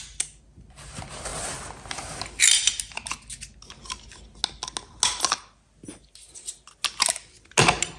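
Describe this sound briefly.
Hand work on a stair carpet runner: scattered sharp clicks and knocks.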